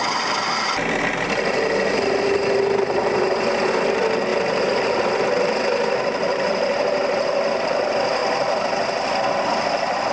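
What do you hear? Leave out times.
Metal lathe running with a twist drill in the tailstock boring into a spinning roller, enlarging its 12 mm centre hole.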